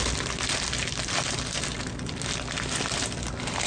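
Plastic sauce sachet crinkling and crackling in plastic-gloved hands as it is twisted, pulled and bitten at to tear it open, with a steady scatter of sharp little crackles.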